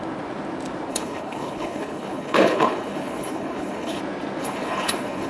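Plastic tubing and fittings being handled: a few light clicks and one louder click about two and a half seconds in, over faint room hiss.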